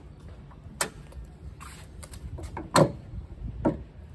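Car bonnet being opened by hand and propped: several sharp clicks and metal knocks from the latch and the bonnet support rod, the loudest about two and a half seconds in.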